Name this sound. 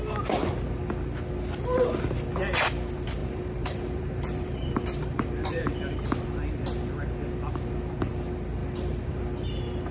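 insects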